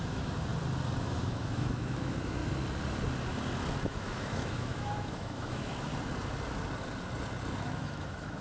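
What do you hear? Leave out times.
Motorcycle engine running steadily while riding through city traffic.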